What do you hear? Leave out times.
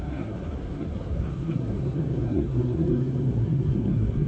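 Jet airliner taxiing, heard from inside the cabin as a steady engine rumble.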